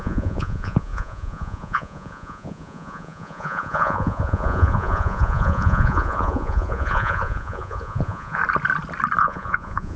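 Muffled underwater noise picked up by a camera below the surface: uneven low rumbling and gurgling with scattered sharp clicks, and bubbly surges that swell a few times.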